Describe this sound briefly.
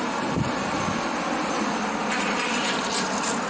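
Steady outdoor background noise.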